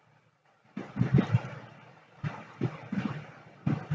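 A few irregular computer keyboard keystrokes in small clusters, starting about a second in.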